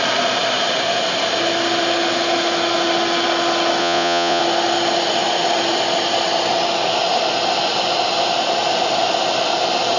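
Shaper Origin handheld CNC router's spindle running steadily as an 8 mm long-reach bit cuts a pocket in oak.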